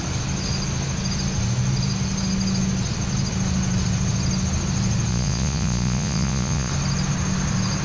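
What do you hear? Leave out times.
Crickets chirping faintly and steadily over a low hum.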